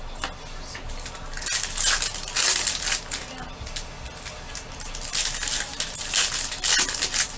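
Foil wrapper of a trading card pack crinkling and tearing as gloved hands rip it open, in irregular bursts, the loudest about two to three seconds in and again near the end.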